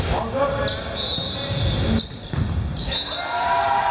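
Indoor volleyball rally on a hardwood court: sharp smacks of the ball being struck and bouncing, echoing in a large gym hall. Players' shouts are mixed in, with a longer shout rising near the end.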